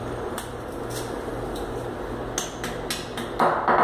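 Small fixing parts being handled against a ceramic-tiled wall: a scattering of light clicks and taps, with two louder knocks near the end, over a steady hiss and low hum.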